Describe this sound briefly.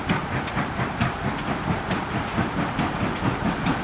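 GWR pannier tank steam locomotive 1369 working a passenger train, a regular steam exhaust beat that quickens and grows louder as the engine comes nearer.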